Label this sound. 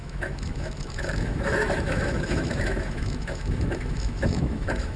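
clicking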